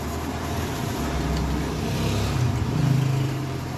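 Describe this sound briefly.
Bench drill press running, its twist bit drilling through the steel socket of a spearhead.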